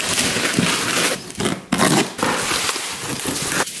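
Cardboard box being pulled open by hand: flaps scraping and packing material rustling and crackling, with a few brief pauses.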